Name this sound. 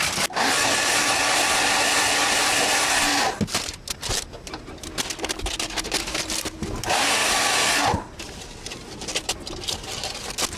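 heat gun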